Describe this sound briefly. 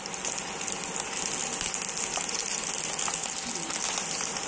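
Garlic, sliced green capsicum and carrot sizzling in hot oil in a non-stick frying pan, stirred with a wooden spatula.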